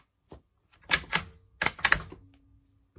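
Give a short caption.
Sharp metallic clicks and clacks of pistols being handled and reloaded, magazines seated and slides or bolts worked.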